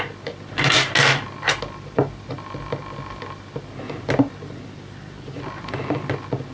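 Multimeter test probes clicking and tapping against a small circuit board's components as the capacitors are probed one by one: a scatter of light clicks, with two louder knocks close together about half a second in.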